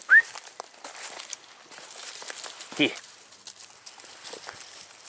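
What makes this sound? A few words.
whistle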